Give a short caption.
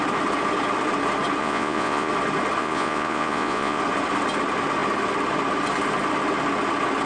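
Film projector running: a steady mechanical whirr with a constant high-pitched tone, unchanged through the whole stretch, the noise of a silent film being played back during transfer.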